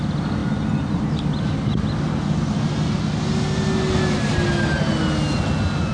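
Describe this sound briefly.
Electric motor and propeller of a radio-controlled Dynam Hawker Hurricane model whining in flight overhead, the pitch gliding up and down as the plane swoops past, over a steady low rumble.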